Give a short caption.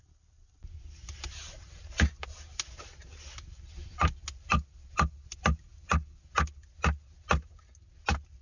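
Wood being chopped into kindling.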